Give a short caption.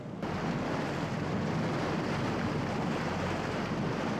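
Wind buffeting the microphone over the rush and slap of choppy sea water around sailing yachts' hulls, changing abruptly at each cut between shots.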